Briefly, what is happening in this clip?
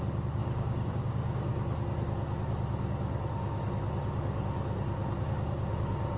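Airboat engine and propeller running at a steady pitch while the boat moves along the channel.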